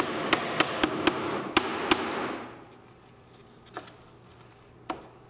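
A hammer tapping an OSB plywood cross member down into the slots of a building-form panel, about three or four quick knocks a second for roughly three seconds. After a pause with a couple of lone knocks, a second short run of taps comes near the end.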